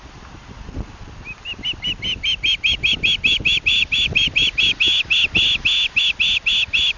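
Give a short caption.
Juvenile osprey on the nest giving food-begging calls.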